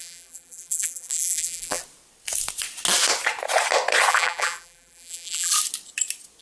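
Small plastic strawberry-shaped container being handled and opened: a run of sharp plastic clicks and crackling, loudest midway, then a short rattle as tiny polymer-clay strawberry slices are shaken out.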